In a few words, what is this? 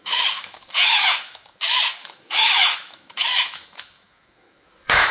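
toy robot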